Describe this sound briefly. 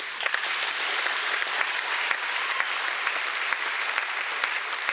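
Audience applauding.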